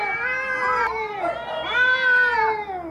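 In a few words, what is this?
cat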